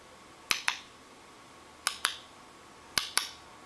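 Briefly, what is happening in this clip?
A baby sucking his finger.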